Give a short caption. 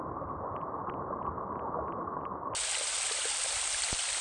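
Shallow stream water rushing and trickling over rock ledges in a small cascade. For most of the stretch it sounds muffled and low.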